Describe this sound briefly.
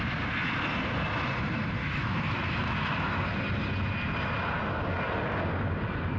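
Jet engines of an Airbus A330-900 airliner (Rolls-Royce Trent 7000 turbofans), loud and steady as the aircraft passes close by.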